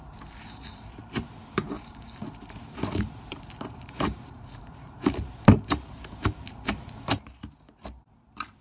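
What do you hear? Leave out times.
Slime being squished and poked, with a steady crackling hiss.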